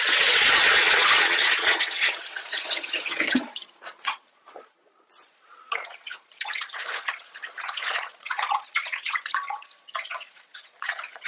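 Water poured in a steady stream into a glazed earthenware bowl for about four seconds, then hands swishing and rubbing a bunch of greens in the water, with short, irregular splashes.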